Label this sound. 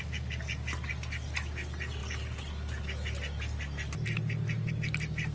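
duck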